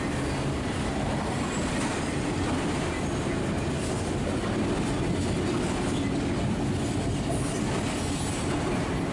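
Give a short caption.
Loaded autorack freight cars rolling past at close range: a steady rumble of steel wheels on rail, with faint high wheel squeal now and then.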